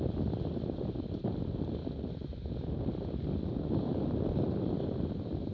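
Wind buffeting the microphone over the steady rush of a Cirrus F18 catamaran's hull slicing through choppy water at speed, throwing spray.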